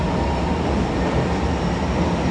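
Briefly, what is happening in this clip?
Running noise inside an Osaka Metro 30000 series subway car under way: a steady rumble of wheels on rail and running gear.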